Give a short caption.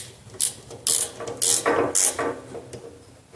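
Metal lathe being handled.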